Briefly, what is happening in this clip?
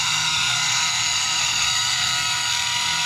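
9-inch angle grinder running continuously, its disc grinding steel to prepare it for welding.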